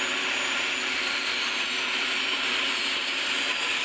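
Angle grinder running steadily on steel: a constant hissing rush with a faint high whine.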